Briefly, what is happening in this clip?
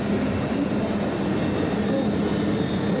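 Passenger train coaches rolling past along a platform.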